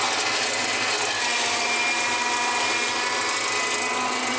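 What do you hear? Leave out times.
Tractor engine working under load as it drives a Hayes 2.4 m flail mower cutting through long, thick grass. The sound is a steady mechanical drone with a whine, heard from the tractor seat.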